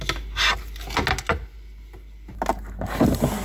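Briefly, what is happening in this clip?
Eggs lifted out of a plastic fridge egg tray, with plastic clicks and knocks over a low steady hum.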